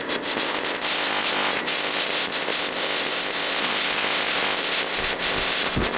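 Static hiss and crackle from a weak analog television signal, surging at times, with sharp cracks near the end.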